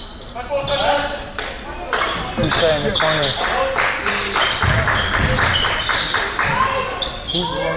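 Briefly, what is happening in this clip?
Basketball bouncing on a hardwood gym floor during live play, with players' and spectators' voices in a large gym.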